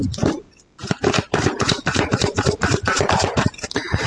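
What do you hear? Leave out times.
A tarot card deck being shuffled overhand by hand.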